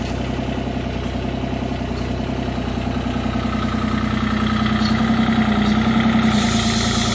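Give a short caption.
Compact excavator's diesel engine running, its note rising and falling as the hydraulics come under load lifting a heavy section of concrete block wall, with bursts of hiss in between.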